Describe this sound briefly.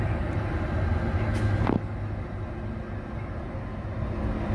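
Pacific National NR class diesel-electric locomotives at the head of a freight train, engines running with a low hum and a few steady whining tones, growing louder as the train approaches.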